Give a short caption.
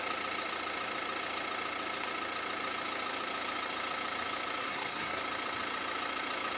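A steady mechanical hum with faint high whining tones, unchanging in level.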